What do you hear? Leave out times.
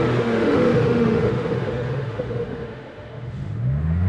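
Car engines revved hard through their exhausts, the pitch sweeping up and falling back again and again. First comes a hatchback with a single centre exhaust.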